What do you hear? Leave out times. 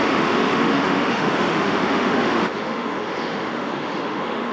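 Steady outdoor background noise: an even hiss with a low hum underneath.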